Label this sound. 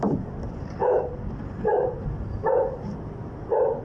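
dog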